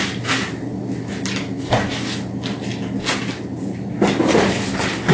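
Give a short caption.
A few light knocks and a short squeak.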